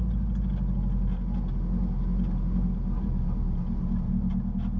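Subaru-engined VW Beetle driving slowly, heard from inside the cabin: a loud, steady low engine drone with road noise.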